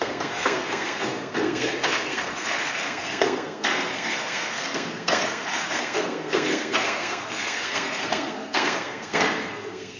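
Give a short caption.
Tamiya Mini 4WD car on a Super 2 chassis running laps of a plastic track after servicing: a continuous rushing, clattering noise with frequent sharp knocks of the car against the track walls and joints.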